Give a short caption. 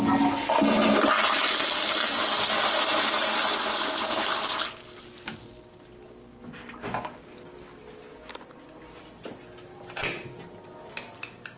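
Commercial flushometer toilet flushing.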